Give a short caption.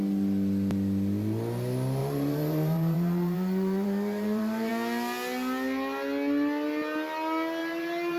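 Suzuki GSX-R1000's inline-four engine running on a chassis dyno. It gets a few quick throttle blips, holds steady briefly.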